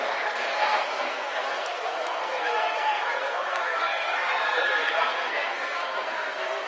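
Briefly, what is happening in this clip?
Ballpark crowd: a steady babble of many overlapping spectators' voices calling and talking, with no single voice standing out.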